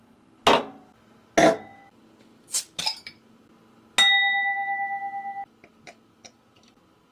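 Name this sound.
clinks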